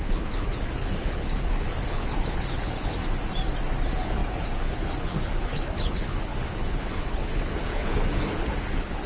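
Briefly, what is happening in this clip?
Birds chirping and calling at dawn, short high notes coming in scattered clusters, over a steady low rumble of outdoor ambience.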